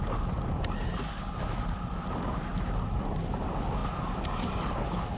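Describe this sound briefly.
Wind buffeting the microphone of a moving rider, with steady road noise underneath and a few light clicks.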